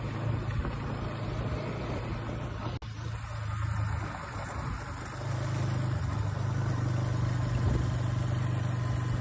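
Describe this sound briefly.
Motorcycle engine running while riding, with wind buffeting the microphone.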